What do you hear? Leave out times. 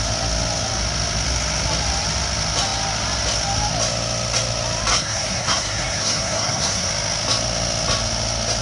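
Sumitomo tracked excavator's diesel engine running steadily, with occasional sharp clicks over it.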